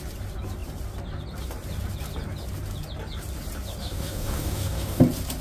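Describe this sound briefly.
Birds chirping faintly in the background over a low steady hum.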